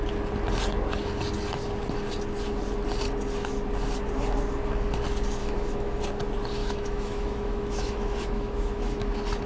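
Magic: The Gathering cards being slid across one another and flipped through by hand, with soft scraping and scattered small clicks, over a steady faint hum.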